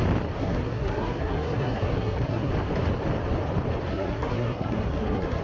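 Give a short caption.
Himgiri Express passenger train running along the line: a loud, steady rumble of the coach and its wheels on the rails.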